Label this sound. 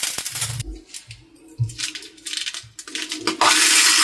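beads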